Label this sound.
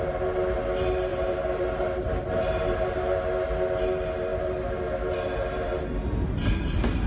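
train whistle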